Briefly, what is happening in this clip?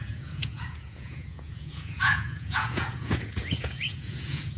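Scattered rustles and light knocks from a mesh net trap being handled, over a low steady rumble.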